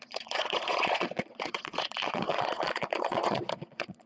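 Foil wrapper of a trading-card hanger pack crinkling and tearing as it is ripped open by hand, a dense crackle that thins out near the end.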